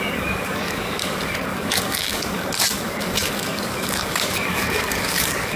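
Clear plastic shrink-wrap being torn and peeled off a cardboard phone box, a run of sharp, irregular crinkles and crackles starting a little under one and a half seconds in, loudest around two and two and a half seconds in.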